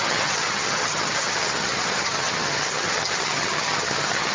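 Very heavy rain pouring down in a dense, steady hiss.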